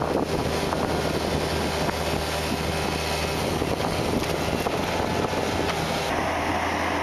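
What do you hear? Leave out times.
Mini excavator's diesel engine running steadily under hydraulic load while the Black Splitter S2X 800 threaded cone splitter bores into a large log, the wood cracking and splintering.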